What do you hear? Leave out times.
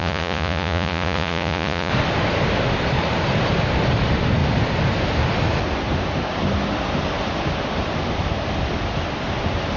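Ocean surf washing onto a sandy beach, a steady hiss, with wind buffeting the microphone in a fluctuating low rumble.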